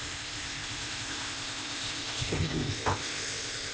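Steady sizzle of food frying on the stove: sliced mushrooms sautéing in one pan and hamburger patties browning in a cast-iron skillet, with a light click about three seconds in.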